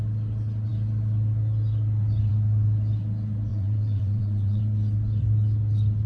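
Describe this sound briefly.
A steady low mechanical hum, like an engine or motor running nearby, swelling and easing slightly, with faint scattered ticks over it.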